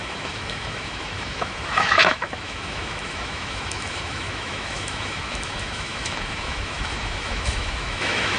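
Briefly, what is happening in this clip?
Leafy shrub twigs snapping and rustling as sprigs are broken off by hand: about five sharp snaps.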